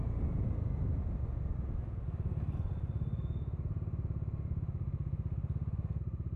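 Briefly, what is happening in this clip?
Bajaj Dominar's single-cylinder engine running as the motorcycle slows and rolls to a stop.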